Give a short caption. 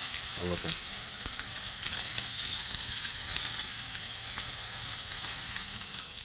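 Salmon skewers searing on a hot ridged grill pan.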